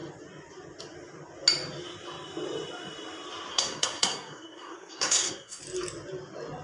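Steel ladle clinking against a pressure cooker while stirring curry, then the cooker's metal lid clanking as it is fitted and closed. Several sharp clinks, a quick cluster about four seconds in and a longer clank just after five seconds.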